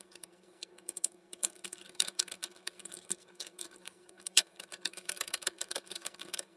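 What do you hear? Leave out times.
Quick, irregular clicking and rattling of plastic wiring-harness connectors and a retainer being handled and pressed into a refrigerator control board's plastic housing, with a faint steady hum underneath.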